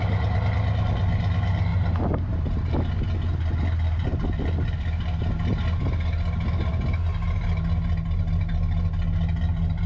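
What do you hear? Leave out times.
1964 Pontiac GTO Tri-Power's 389 V8 exhaust, heard close to the tailpipe, running at a steady low burble as the car creeps along at low speed.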